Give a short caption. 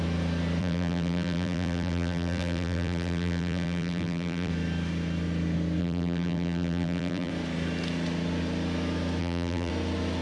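Kubota BX23S subcompact tractor's three-cylinder diesel engine running steadily at one speed as the tractor drives and manoeuvres.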